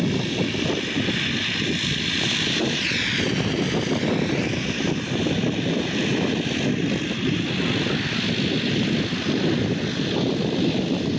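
De Havilland Canada Dash 8-300 airliner's twin turboprop engines running steadily as it moves along the runway: a low propeller drone with a high turbine whine on top. The whine dips in pitch about three and a half seconds in.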